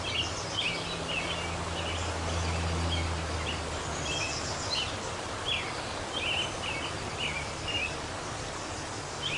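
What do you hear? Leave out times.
Steady rush of a fast-flowing river.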